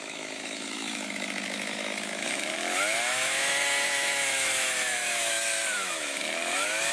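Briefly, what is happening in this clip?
Stihl two-stroke chainsaw carving into fir, its engine pitch rising and falling as it works the wood.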